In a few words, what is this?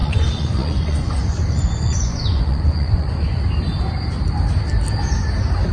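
ambient noise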